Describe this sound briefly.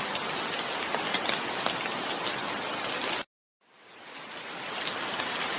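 Steady rain falling, with individual drops ticking sharply through the hiss.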